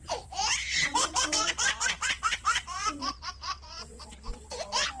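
Hearty laughter in rapid, high-pitched bursts.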